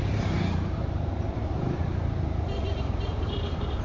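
Motorcycle engine running steadily under way, with wind rushing over the microphone on the moving bike.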